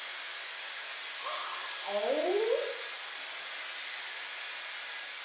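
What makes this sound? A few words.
hair dryer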